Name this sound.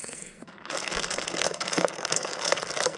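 stirring drink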